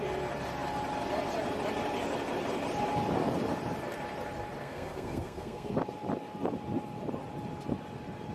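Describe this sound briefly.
Double-decker tour bus engine running close by, with people talking in the background.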